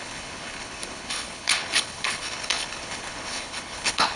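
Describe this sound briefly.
Paper plate crackling and clicking on carpet as a Persian kitten paws, noses and climbs onto it. The clicks are sharp and irregular, about nine in all.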